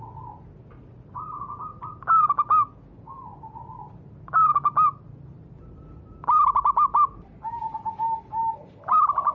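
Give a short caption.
Local Javanese zebra dove (perkutut lokal) cooing.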